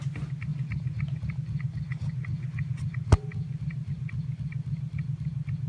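Model Stirling hot-air engines running: a steady pulsing hum with rapid, even light ticking from the mechanism, and one sharp click about three seconds in.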